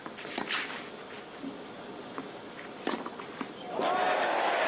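Tennis ball struck by rackets in a baseline rally on clay: two sharp hits about two and a half seconds apart, with lighter ticks between. About four seconds in, the stadium crowd breaks into cheering and applause, the loudest sound here.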